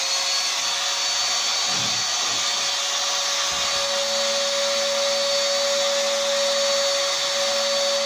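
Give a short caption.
Makita trim router running with a steady high whine.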